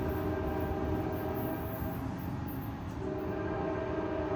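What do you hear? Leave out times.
Amtrak diesel locomotive horn sounding repeatedly over a train's steady low engine rumble: a few blasts early on.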